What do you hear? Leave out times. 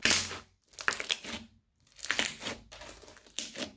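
Pink crunchy slime full of small beads being kneaded, folded and pressed by hand.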